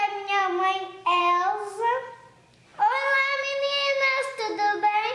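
A young girl singing in a high voice: three phrases with long held notes that slide downward in pitch, the longest held through the second half.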